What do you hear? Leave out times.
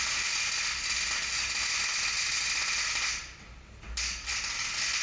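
Electric arc welding: the arc crackles and hisses steadily in two welds.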